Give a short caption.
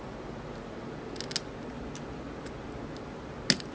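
Small, irregular metallic clicks and ticks of a hook pick working the pins inside an ASSA Abloy Maximum Plus lock cylinder, with a tension wrench held in the keyway.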